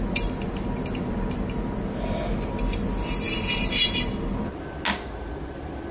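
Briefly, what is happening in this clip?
A few sharp metal clinks and taps as a katana replica's steel blade and brass collar are handled on a wooden workbench, with a brief scrape just before the loudest clink. A steady low hum runs underneath.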